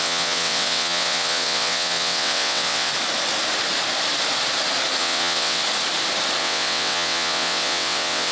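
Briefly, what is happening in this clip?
Märklin H0 model trains running on stamped-metal M-track.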